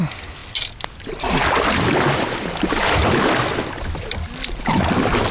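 Kayak paddle strokes: the blades swish and splash through calm lake water in waves of rushing noise, beginning about one and a half seconds in and again near the end. A couple of sharp knocks come in the first second.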